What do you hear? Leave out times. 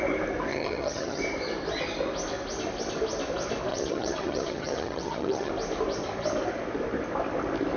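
Wild birds singing over the steady murmur of a stream.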